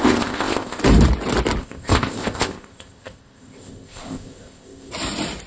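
Plastic packaging of a muslin fabric pack crinkling as it is handled and slid across a cutting mat, with a thump about half a second in as it is set down; after a quiet stretch there is more rustling near the end.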